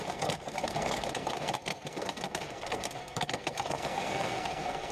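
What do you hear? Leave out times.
Heavy storm rain beating on an RV's roof and windows: a dense, loud, steady noise full of sharp hits.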